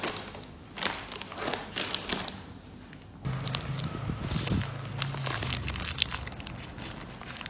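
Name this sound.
hacksaw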